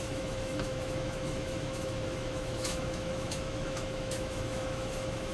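Room tone: a steady hiss with a constant hum, and a few faint clicks.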